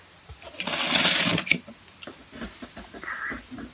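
A paper plate slid across a wooden table, a brief scraping rustle about a second in, with a few light taps of handling around it.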